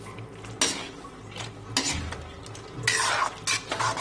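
Steel spatula stirring and scraping through idli manchurian in a metal kadai, in irregular strokes about a second apart with a quicker cluster near the end, over the faint sizzle of the thickened sauce cooking.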